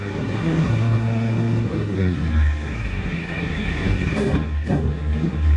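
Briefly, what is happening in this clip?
Toyota 20-valve four-cylinder engine running.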